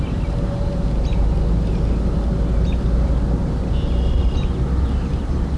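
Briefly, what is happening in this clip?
Steady low outdoor rumble on open water.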